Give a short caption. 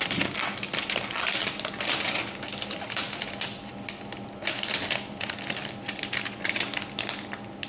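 A blade cutting and scraping polariser film on an LCD panel, with the plastic film crinkling.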